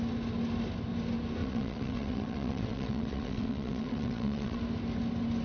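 Cab noise of a GEU-40 diesel-electric locomotive running at speed: a steady engine drone and the rumble of the train on the track, with a steady hum held throughout.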